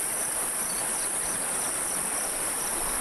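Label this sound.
insects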